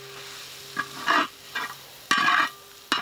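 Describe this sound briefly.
A flat metal spatula scraping and stirring onions, tomato and spice powders around a wide metal pan, in about six short strokes. The masala fries in oil between the strokes.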